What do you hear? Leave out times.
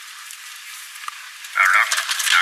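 A horse cantering on turf.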